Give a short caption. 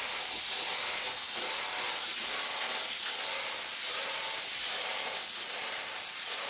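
Wagner Control Pro 250M airless paint sprayer's gun and extension lance spraying paint.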